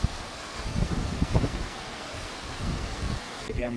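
Wind gusting on the camera microphone, giving irregular low rumbles over a steady hiss of wind through leaves.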